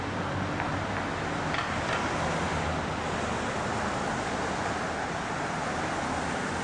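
Steady street traffic noise: a constant wash of passing road vehicles.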